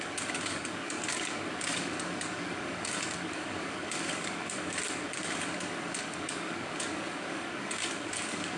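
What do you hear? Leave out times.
Plastic 3x3 Rubik's cube being turned by hand: a run of quick, irregular clicks and clatters as its layers snap round.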